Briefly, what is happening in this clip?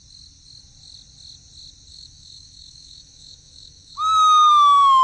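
A rooster crowing: one long, loud call that falls steadily in pitch, preceded by a few short clucking calls.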